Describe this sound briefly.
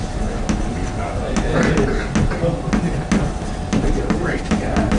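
Chalk writing on a blackboard.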